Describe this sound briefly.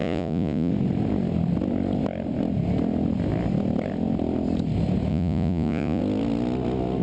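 Motocross dirt bike engine heard from the rider's helmet, revving up and dropping back over and over as the rider accelerates, shifts and backs off around the track.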